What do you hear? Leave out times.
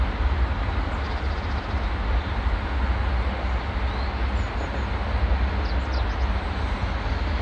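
Outdoor city ambience.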